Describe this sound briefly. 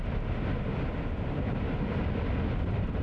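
Mount Bromo's crater vent giving off a loud, steady rushing noise as it pours out a thick plume.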